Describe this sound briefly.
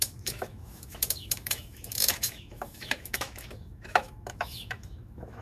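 Hand tools clicking and clinking on metal as an alternator is worked loose: irregular sharp clicks, some in quick clusters.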